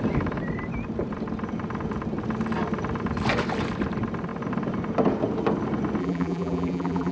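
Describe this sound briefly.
Small petrol outboard motor running steadily on a small aluminium boat, with a few sharp knocks and clatters on the hull as a pike is landed and unhooked.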